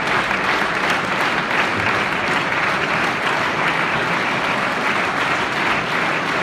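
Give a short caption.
Large theatre audience applauding steadily, with dense clapping that never lets up.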